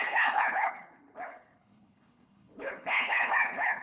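Pomeranian barking in rapid, high-pitched volleys: a quick run of yaps, a single bark, then another quick run of yaps.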